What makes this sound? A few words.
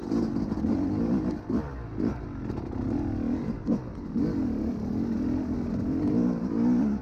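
dirt bike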